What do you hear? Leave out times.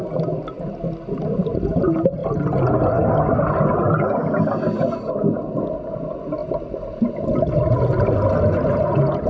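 Scuba breathing heard underwater.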